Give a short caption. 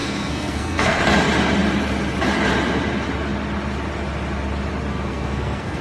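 Factory machinery running with a steady low hum while a strapped coconut-fibre bale is hoisted on a crane hook. It starts suddenly.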